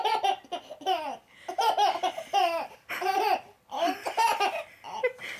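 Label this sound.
baby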